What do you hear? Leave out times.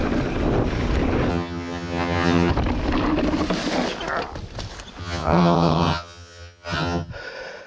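Wind buffeting the camera microphone while a mountain bike descends a downhill track at speed, a loud, steady rush of noise with a low rumble from the ride.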